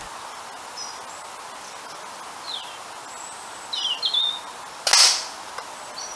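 A single shot from an FX Maverick PCP air rifle about five seconds in: one sharp crack with a short tail. Faint bird chirps come before and after it.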